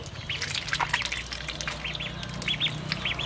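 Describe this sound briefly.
A group of ducklings peeping continually, many short high chirps overlapping.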